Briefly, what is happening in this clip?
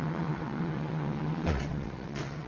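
Interior of a Montreal Metro AZUR train running through the tunnel on rubber tyres: a steady rumble with a low hum.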